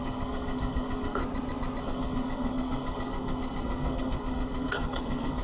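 Steady mechanical hum with a fast, even pulsing, and two small clicks: a faint one about a second in and a sharper one about four and a half seconds in.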